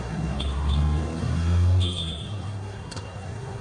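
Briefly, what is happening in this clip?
Street traffic going by.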